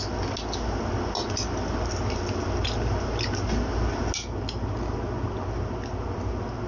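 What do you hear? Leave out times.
Eating sounds: scattered small wet clicks and smacks of chewing and handling barbecue skewers, over a steady low hum.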